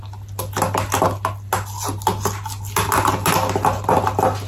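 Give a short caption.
A utensil stirring and clicking against the inside of a clear plastic cup, mixing a yeast starter of warm water, sugar, yeast and flour.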